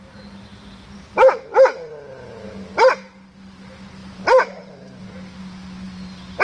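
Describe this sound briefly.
Doberman barking at its own echo: sharp barks, singly and in quick runs of two or three.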